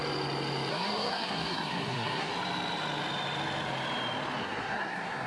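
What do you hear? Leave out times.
Heavy truck engine running loud and steady.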